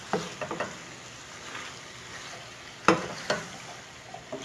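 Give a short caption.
Wooden spatula stirring cubed turnips through frying masala in a stainless steel pot: irregular knocks and scrapes against the pot over a faint steady sizzle.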